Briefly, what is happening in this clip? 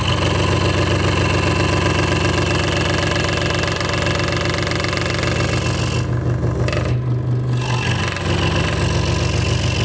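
Hegner Multicut 2S scroll saw running, its reciprocating blade cutting through wood with a steady hum and rattle.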